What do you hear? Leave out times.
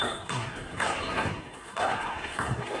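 Table tennis rally.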